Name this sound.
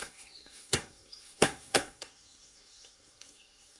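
loom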